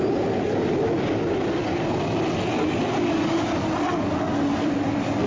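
Unlimited hydroplanes with Chinook-helicopter turbine engines running at racing speed: a loud, steady jet-like roar over rushing spray, its droning pitch sinking a little midway and rising again near the end.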